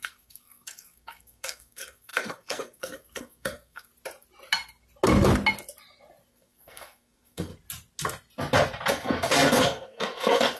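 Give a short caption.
A utensil scraping and knocking against a glass blender jar as a thick bean mixture is worked out of it.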